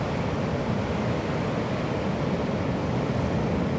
Netherlands, Ameland - Ameland Beach (paal 22)
calm sea, no wind